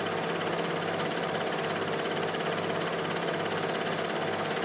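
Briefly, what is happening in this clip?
Film projector running: a steady mechanical whir with a hum and a fast flutter in the low tones.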